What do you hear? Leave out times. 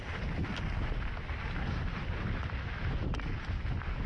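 Wind rushing over the microphone, with rumble and rattling from a downhill mountain bike running fast over a rough dirt trail.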